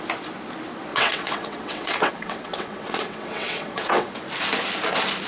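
Plastic tackle packaging crinkling and rustling as lure packs are handled, with scattered clicks and one sharp knock about four seconds in. Near the end comes a denser, steady rustle as a plastic mailer bag is dug into.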